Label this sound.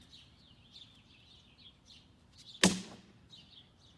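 bean bag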